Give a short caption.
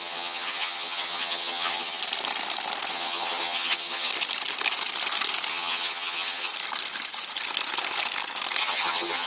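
Steady rush of running water, unbroken throughout.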